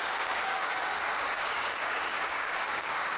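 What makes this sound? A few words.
crowd applause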